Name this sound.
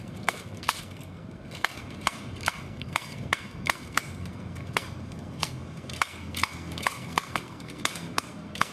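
bamboo weaving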